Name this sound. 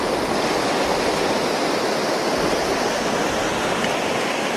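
river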